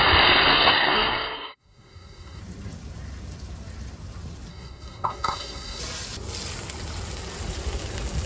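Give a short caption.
Cooking in a pan over the fire.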